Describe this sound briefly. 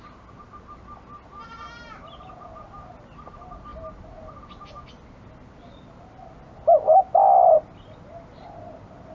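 Spotted dove cooing.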